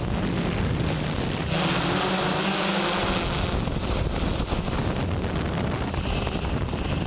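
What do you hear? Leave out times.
Drone motors and propellers humming steadily at one pitch, heard through the aircraft's own microphone.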